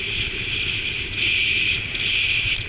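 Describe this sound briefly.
Skis sliding and hissing over fresh snow on a downhill run, swelling and easing in waves, with wind rumbling on the microphone.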